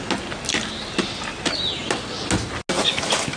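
Sharp knocks evenly spaced about twice a second that stop abruptly about two and a half seconds in. After that a bird coos faintly.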